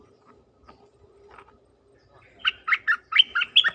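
A bulbul singing: a few faint notes, then from about two and a half seconds in a loud, quick bubbly phrase of chirping notes.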